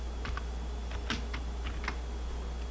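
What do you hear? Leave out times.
Slow, irregular keystrokes on a computer keyboard as a command is typed, over a steady low hum.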